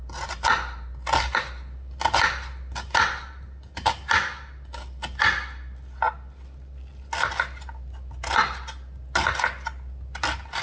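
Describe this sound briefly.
Chef's knife chopping a white onion on a wooden cutting board.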